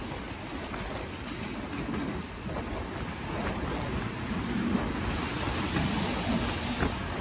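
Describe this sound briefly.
A diesel-hauled commuter train running along the track: a continuous rumble of wheels on rail with frequent short knocks from rail joints.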